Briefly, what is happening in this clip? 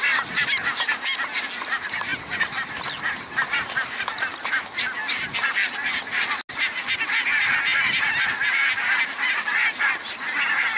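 A flock of barnacle geese calling, with many short calls overlapping continuously.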